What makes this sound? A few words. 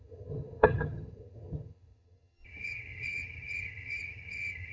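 insects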